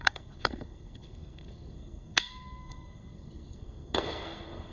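A single shot from a Marlin .444 lever-action rifle: one sharp crack about halfway through. A steady two-tone beep follows it for about a second and a half.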